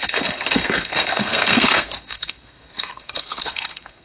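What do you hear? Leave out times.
Thin clear plastic bags crinkling as bagged Plarail toy train cars are handled.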